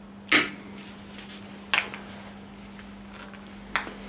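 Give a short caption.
Cable cutters snipping through a steel brake inner cable.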